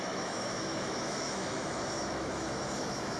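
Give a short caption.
Lockheed EC-130H Compass Call's Allison T56 turboprop engines and propellers running.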